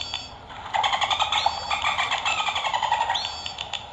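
Recorded bottlenose dolphin whistles and clicks played from a children's sound book's toy camera button. Rising whistles come at the start, about one and a half seconds in and near the end, with a rapid train of clicks between them.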